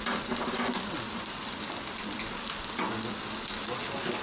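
Chicken sizzling on a charcoal barbecue grill, with a few sharp clicks of metal tongs and skewers against the grill wire.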